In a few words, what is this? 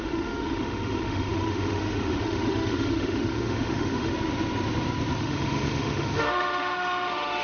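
freight train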